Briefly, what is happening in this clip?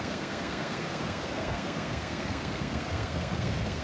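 Shallow rocky stream rushing steadily over and between stones in small riffles.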